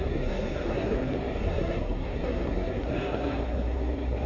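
A steady, deep rumble of wind buffeting the microphone of a camera moving through a snowy street at night.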